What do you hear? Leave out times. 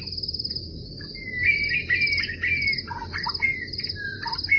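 Nature ambience of birds chirping and whistling over a steady, pulsing high insect trill, with a low rumble beneath.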